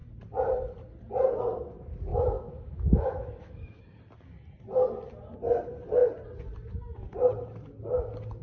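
A dog barking repeatedly, about ten barks, roughly one every three-quarters of a second, with a short break near the middle.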